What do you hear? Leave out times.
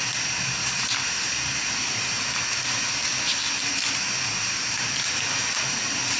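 Origami paper being folded and creased by hand: faint, scattered paper crinkles and small clicks, a few sharper ones standing out, over a steady hiss.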